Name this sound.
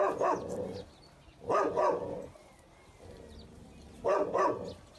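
dog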